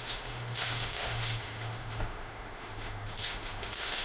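Plastic wrappers of Panini Mosaic basketball card packs crinkling and tearing as a pack is ripped open by hand. The crackle comes in two bursts, about half a second in and again near the end, over a low steady hum.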